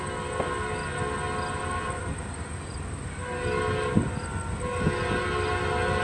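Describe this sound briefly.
Diesel freight locomotive's fouled multi-chime air horn sounding a series of blasts for a grade crossing.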